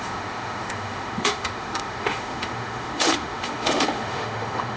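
A few short, sharp metal clanks and clinks, the loudest about three seconds in, as steel tongs are handled and the door of a Kerr dental inlay burnout furnace is opened.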